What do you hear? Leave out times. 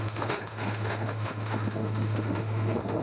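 Fishing boat's engine droning steadily under way, with a constant rattle of fittings and the rush of water and wind over the hull.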